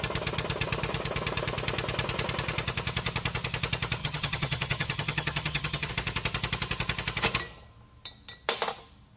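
Air-over-hydraulic bottle jack on a shop press, its air-driven pump pulsing rapidly at about ten strokes a second as the ram presses a worn rear wheel bearing out of its knuckle. The pump stops abruptly about seven seconds in, followed by a few short metallic knocks.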